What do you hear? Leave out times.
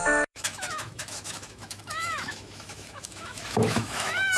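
Kittens mewing: about six short, high, arched mews in pairs.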